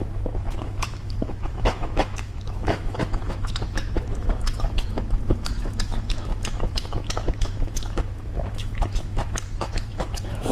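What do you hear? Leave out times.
Close-miked eating of whole shrimp in a soy marinade: shells crunching and cracking between the teeth, with wet chewing and sucking at the shrimp.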